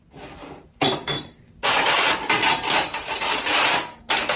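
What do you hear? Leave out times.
Dishes, glasses and cutlery clinking and clattering on a round tray as they are set out and moved, in several short bouts with pauses between.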